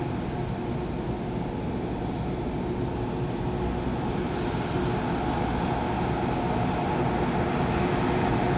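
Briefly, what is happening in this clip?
An EH200 electric freight locomotive hauling oil tank wagons approaches.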